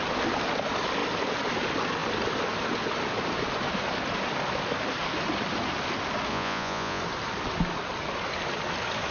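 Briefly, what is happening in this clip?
A spring-fed mountain creek running full, a steady rush of water at a best-guess flow of about 150 gallons a minute.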